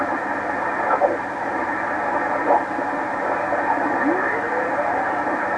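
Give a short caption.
Drake TR7 transceiver's receiver putting out a steady band hiss as its main tuning knob is turned across the band, with faint snatches of passing signals.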